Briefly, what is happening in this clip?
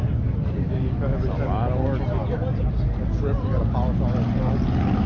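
Bystanders' voices talking over a constant low rumble.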